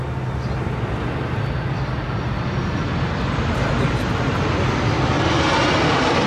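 A passing vehicle: its noise grows steadily louder to a peak near the end, then begins to fade, over a steady low hum.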